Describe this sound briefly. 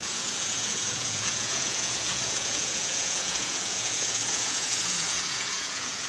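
H0-scale model trains running on the layout track: a steady whirring hiss of their electric motors and wheels on the rails.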